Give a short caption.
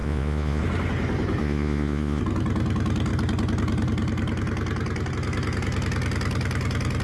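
A 1998 Harley-Davidson bagger's Evolution V-twin starts up and runs through its newly converted dual exhaust.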